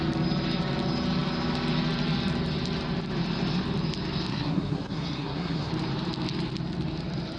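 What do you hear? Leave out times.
Helicopter overhead.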